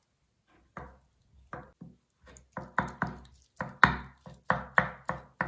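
Kitchen knife chopping mozzarella on a wooden cutting board. A few separate knocks come first, then quicker chopping at about three strokes a second from halfway through.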